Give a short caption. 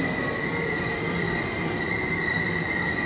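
Electric commuter train pulling into a station on curved track.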